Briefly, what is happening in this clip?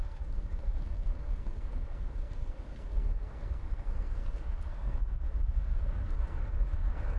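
Road traffic on a multi-lane street.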